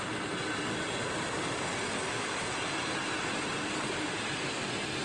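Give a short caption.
Passenger train coaches rolling past at close range, with a steady, loud rumble of steel wheels running on the rails.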